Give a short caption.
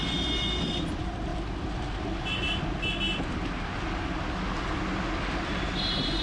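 Steady road noise of a car driving on a city road: engine and tyre hum with passing traffic.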